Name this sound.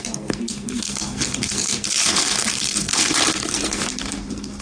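foil wrapper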